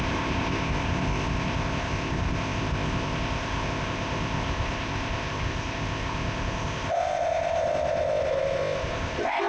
Dover, Dover, Vereinigtes Königreich - Dover ferry terminal
Dover ferry terminal, lorries, PA announcements for DFDS departure. Ambisonic recording, converted to binaural. Use of headphones recommended.
Zoom H3-VR